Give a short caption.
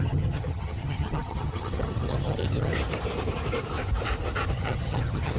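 Wolfdog panting close up, open-mouthed and out of breath from play-chasing.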